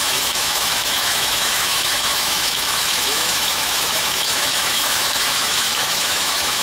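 Chops with kale, peppers and onions frying in a cast-iron skillet: a low, steady sizzle with light crackling.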